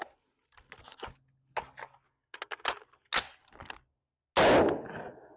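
A run of sharp clicks and clacks from gun and gear handling, then a single rifle shot from a Daniel Defense V7 AR-15 about four seconds in, the loudest sound, with a short echo.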